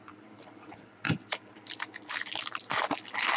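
A foil trading-card pack being torn open, its wrapper crinkling in a quick, dense run of crackles that starts about a second in.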